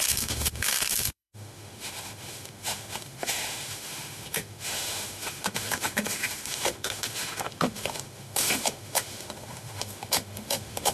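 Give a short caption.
Hands squeezing and pressing slime and soft clay, a run of crackling clicks.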